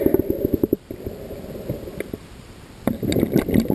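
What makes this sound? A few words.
underwater water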